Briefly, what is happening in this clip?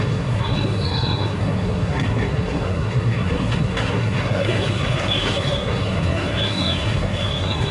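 A backhoe loader's diesel engine running steadily, with short high squeals and occasional knocks from demolition work.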